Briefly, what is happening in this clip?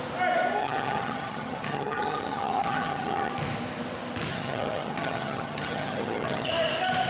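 A basketball game on a hardwood gym floor: a ball bouncing and dribbling, short high squeaks of sneakers, and players' shouts and voices echoing in the large hall.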